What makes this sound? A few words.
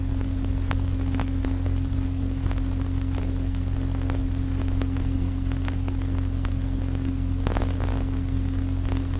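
electrical hum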